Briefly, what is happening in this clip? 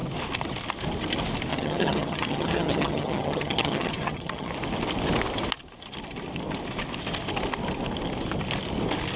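Mountain bike riding down a rocky trail.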